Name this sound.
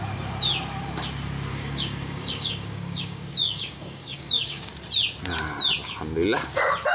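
chicken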